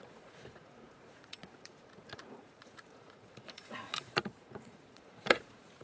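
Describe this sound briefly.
Scattered clicks and knocks of fishing and camping gear being handled and packed up.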